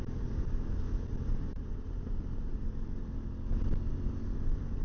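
Motorcycle engine running steadily at cruising speed on the open road, mixed with steady wind noise on the microphone.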